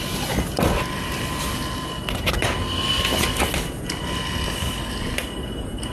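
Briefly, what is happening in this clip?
Small geared DC wheel motors of a two-wheeled self-balancing robot giving a faint whine that swells and fades as they keep correcting its tilt.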